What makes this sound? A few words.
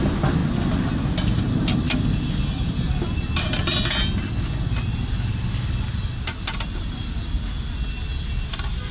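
rebar bending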